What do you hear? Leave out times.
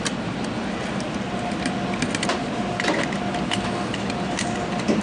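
Screwdriver backing out the small screws from the OSSC's acrylic sandwich case: scattered light clicks and ticks of the tool and screws.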